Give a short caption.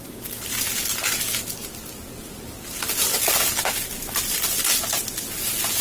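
Bubble-wrap packaging crinkling and rustling in irregular bursts as it is handled and pulled off a box.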